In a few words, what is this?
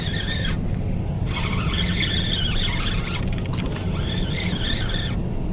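fishing reel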